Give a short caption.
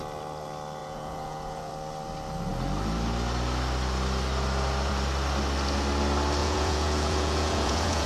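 Small outboard motors pushing inflatable dinghies across open water.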